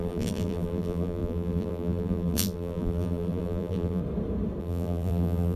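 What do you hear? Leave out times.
Hand hammer striking the top die of a blacksmith's guillotine tool to fuller a red-hot round bar: a few light metal clinks as the dies and bar are set.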